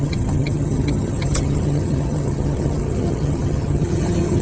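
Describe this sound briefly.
Car driving, heard from inside the cabin: steady engine and road rumble.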